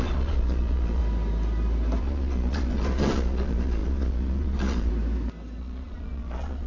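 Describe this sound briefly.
Caterpillar 312C tracked excavator's diesel engine running hard under load with a steady low drone, with repeated metal clanks and knocks as it climbs a steep muddy slope.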